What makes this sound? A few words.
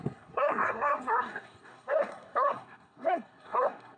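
dog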